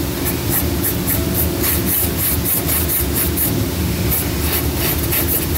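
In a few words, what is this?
paintbrush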